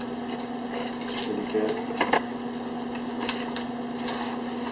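Packaging being handled: a few short crinkles and rustles, spread out about a second apart, over a faint steady hum.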